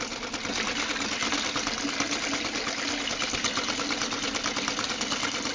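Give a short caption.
Small electric motor in a toy engine model running steadily, belt-driving a miniature water pump, with a fast, even, buzzing rattle.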